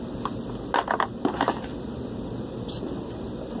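Stiff cardboard hero cards from 5-Minute Dungeon being handled and slid against one another: a short run of sharp clicks and scrapes between about one and two seconds in, the first the loudest.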